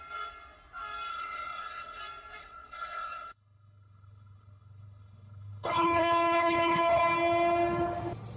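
Locomotive horn sounding a chord in several short blasts, then cut off abruptly. A low train rumble builds, and a second, louder horn blast is held for about two and a half seconds before giving way to the noisy rumble of the train passing close by.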